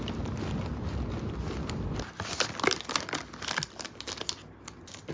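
Low, steady street rumble for about two seconds, then a sudden change to irregular crinkling and rustling as a cardboard snack box and its plastic-wrapped cookies are handled and opened.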